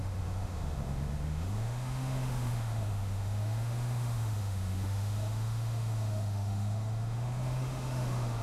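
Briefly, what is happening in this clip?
Honda CB650R's inline-four engine running under way, its pitch rising and falling with the throttle.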